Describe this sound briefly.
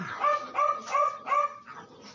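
Two puppies play-fighting, yapping in quick runs of short high barks.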